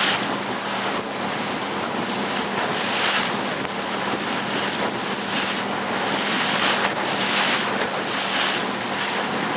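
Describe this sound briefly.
A small motorboat under way: its motor runs steadily under a constant rush of water.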